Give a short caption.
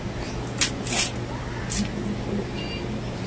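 Skins being stripped from unripe green bananas by hand: a run of short rasping, tearing strokes, some in quick pairs.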